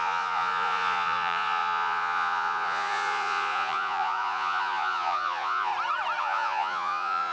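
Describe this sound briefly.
Many fire truck sirens sounding at once, overlapping slow wails with fast yelping warbles and swooping rises and falls.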